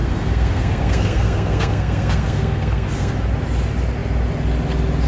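Steady low rumble of an idling semi truck's diesel engine, with a few faint clicks.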